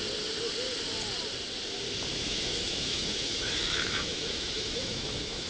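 Northern elephant seal cows and pups calling on the beach, a string of short wavering croaks with a brief higher call about three and a half seconds in, over steady wind and surf noise.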